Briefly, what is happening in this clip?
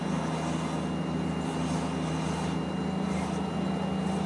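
Aircraft pushback tug's engine running steadily under load as it tows the airliner.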